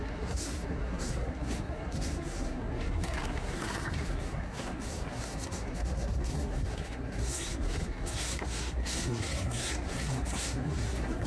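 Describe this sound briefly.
Roller rubbing back and forth over resin-wet fiberglass mat in repeated strokes, laminating a channel cover with fiberglass.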